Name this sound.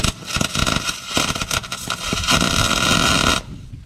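welder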